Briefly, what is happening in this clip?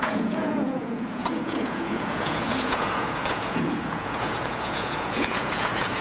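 Audience applauding, a steady dense patter of many hands clapping.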